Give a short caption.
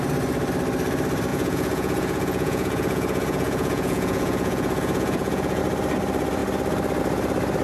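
An engine running steadily at idle, an even, unchanging hum.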